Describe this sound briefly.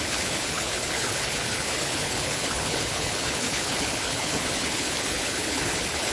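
Steady rushing of a rocky rainforest stream, an even hiss of water with no letup.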